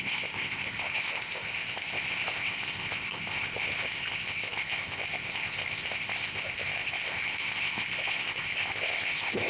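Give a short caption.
Water splashing and sloshing as pangasius catfish crowd and thrash in a pulled-in seine net and are scooped out, with a few sharper splashes now and then over a steady high hiss.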